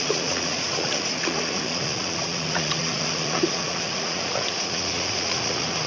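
Small water sounds against the hull of an anchored sailing yacht in calm water: scattered light clicks and splashes, the sharpest about three and a half seconds in, over a steady low hum.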